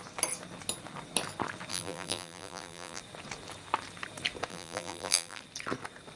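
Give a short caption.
Close-up eating sounds: a fork clinking and scraping on a plate of chowmein noodles.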